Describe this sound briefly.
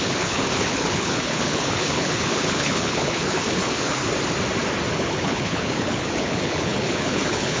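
Rushing water of a waterfall and rocky stream in a gorge: a steady, even rush that grows a little louder and brighter past the midpoint.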